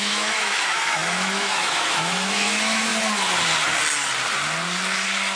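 Rally car driving hard past on a wet stage, its engine note climbing and dropping back about four times as it is revved and lifted off. Steady hiss of tyres and road spray sounds over the engine.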